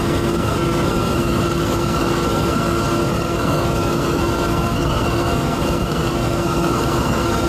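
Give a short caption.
Aircraft engine noise heard inside the cabin in flight: a steady droning hum over an even rushing noise.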